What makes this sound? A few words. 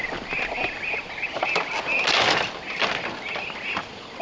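gate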